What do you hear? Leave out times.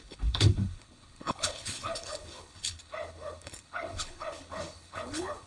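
A dog whining and yipping in long runs of short, quickly repeated high cries.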